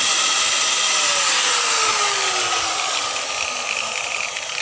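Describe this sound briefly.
Electric angle grinder with a thin cutting disc running free, off the work: a steady high whine and hiss.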